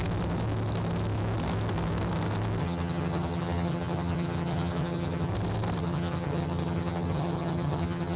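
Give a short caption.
Two nitro Funny Cars' supercharged nitromethane V8s idle with a steady, heavy drone at the starting line.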